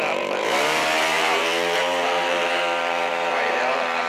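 Drag-racing motorcycle engine jumps to full, screaming revs about a second in and holds there steadily as the bike leaves the start line.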